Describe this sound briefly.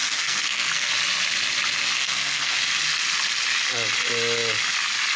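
A whole pomfret frying in hot oil in a nonstick pan: a steady sizzle that holds level throughout.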